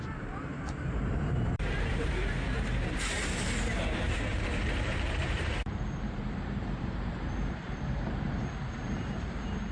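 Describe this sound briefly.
Road traffic on a wet road: vans, cars and buses passing with engine rumble and tyre noise. The noise changes abruptly several times.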